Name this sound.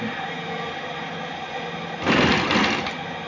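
faux leather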